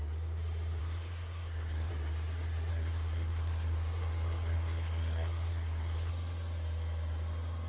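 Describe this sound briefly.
Small crawler bulldozer's diesel engine running under load as it pushes dirt, a steady low drone.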